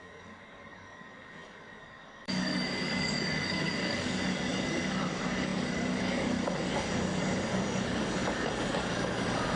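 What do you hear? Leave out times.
CrossCountry diesel multiple unit running close by along a station platform.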